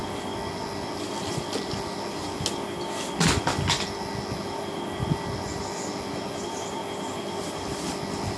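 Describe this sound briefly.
A steady mechanical hum runs throughout.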